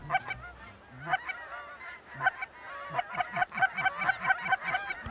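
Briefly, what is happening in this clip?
A flock of Canada geese honking.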